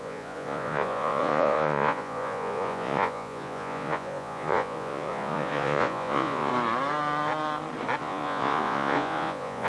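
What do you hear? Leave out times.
Several 250cc two-stroke motocross bikes revving hard and unevenly, their pitch rising and falling again and again. The engines are working under heavy load on a slippery hill where the bikes are bogged in the mud.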